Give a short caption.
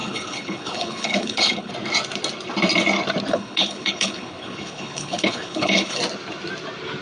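A tiny metal spatula scraping and clinking against a miniature steel wok as a small fried egg omelette is lifted out.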